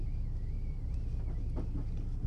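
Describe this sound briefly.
Fishing boat's engine running with a steady low drone, with some wind on the microphone.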